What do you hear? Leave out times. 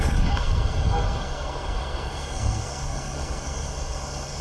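A golf iron striking a ball off the tee.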